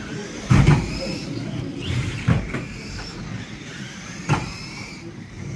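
Radio-controlled 1300 stock cars racing on an indoor carpet track, their electric motors whining up and down in pitch over tyre noise. Sharp knocks from car contact sound four times, the loudest about half a second in.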